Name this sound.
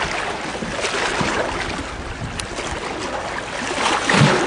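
sea waves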